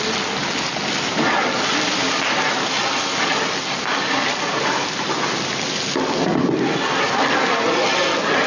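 Dried red chillies frying in a large pot of hot oil, sizzling steadily as a ladle stirs them, with a brief louder clatter a little past halfway.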